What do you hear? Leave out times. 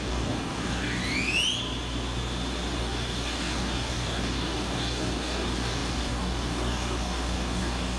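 Industrial pump room machinery, a vertical multistage centrifugal pump and its electric motor among other plant, running with a loud, steady hum.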